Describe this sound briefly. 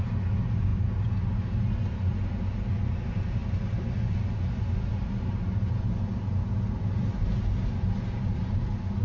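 Car engine and tyre noise on a wet road, heard from inside the cabin: a loud, steady low rumble.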